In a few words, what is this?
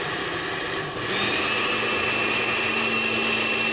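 blender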